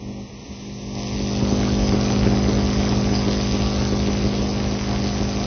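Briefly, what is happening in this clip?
Steady low hum with a rushing noise.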